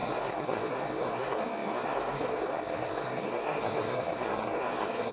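Edelrid Hexon stove burner running on Coleman fuel fed by syringe, a steady loud rushing burn that cuts out suddenly near the end. The flame goes out because the syringe's fuel is used up and no more fuel reaches the burner.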